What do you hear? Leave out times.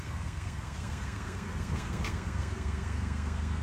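Auto-rickshaw's small engine running as it drives in traffic, under a steady hiss of heavy rain and wet road.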